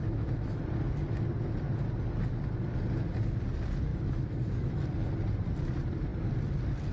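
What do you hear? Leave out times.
A VW Vento driving steadily on studded winter tyres: a constant low engine hum under heavy rumble from the tyres on a rough, washboard-like road surface.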